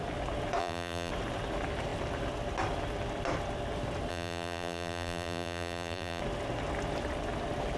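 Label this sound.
spoon on pan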